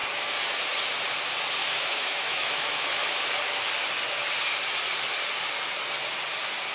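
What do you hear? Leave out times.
Baader 52 fish-skinning machine running, with the steady hiss of its water sprays.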